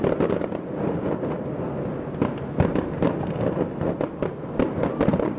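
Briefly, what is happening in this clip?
Fireworks display.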